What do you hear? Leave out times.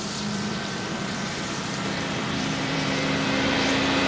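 A steady engine drone with a held hum, growing gradually louder throughout.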